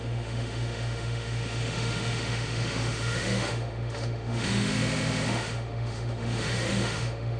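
Juki industrial lockstitch sewing machine stitching a seam in three runs: one of about three and a half seconds, then two shorter runs of about a second each. A steady low hum runs underneath.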